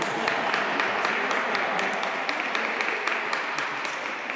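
Spectators clapping and cheering: sharp individual hand claps, a few a second, over a steady crowd hiss, easing slightly toward the end.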